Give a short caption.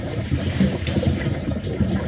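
Water trickling steadily.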